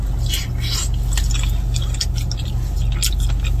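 A person chewing food close to the microphone, with wet mouth smacking and small clicks, over a steady low hum.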